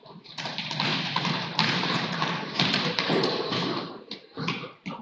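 Scattered taps and thumps on a hardwood gym floor: a basketball bouncing and players' footsteps, coming at an irregular pace.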